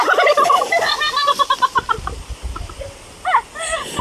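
People laughing in a quick burst of high, rapid cackles that dies down about two seconds in, with a short laugh again near the end.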